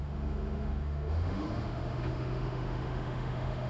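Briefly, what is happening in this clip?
Diesel engines running: a combine harvester drives up and past close by, over the steady hum of a pickup truck's engine.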